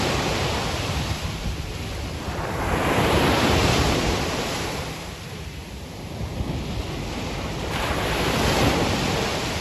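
Ocean surf breaking on a sandy beach: a steady wash of noise that swells as each wave breaks and ebbs between them, cresting about three times. It cuts off abruptly near the end.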